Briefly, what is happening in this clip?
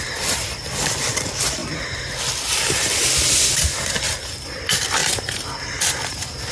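Shovel and mattock digging into packed clay soil.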